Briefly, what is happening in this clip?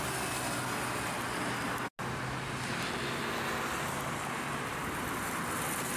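Heavy road traffic passing close by: cars, pickups, a truck and small motorcycles, a steady rush of tyre noise with engine hum beneath.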